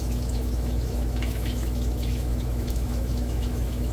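Corn tortillas frying in shallow hot oil in a pan: a steady sizzle with scattered crackling pops.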